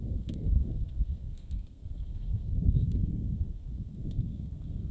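Wind buffeting the microphone in a gusty low rumble, with a few faint clicks as the metal claw mole trap is handled.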